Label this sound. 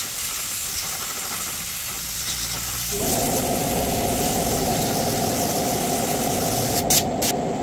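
pressure jet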